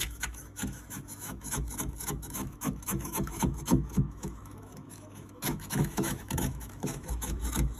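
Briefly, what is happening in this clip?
Kitchen knife blade scraping and chipping thick ice off the inside walls of a freezer, in quick, irregular rasping strokes with a couple of brief pauses.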